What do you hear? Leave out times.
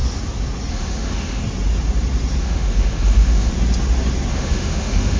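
Steady low rumble of a car's engine and tyres, heard from inside the cabin while driving slowly in city traffic.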